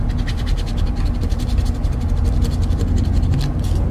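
A coin scratching the coating off a scratch-off lottery ticket in quick, evenly repeated strokes.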